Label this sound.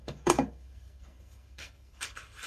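cordless drill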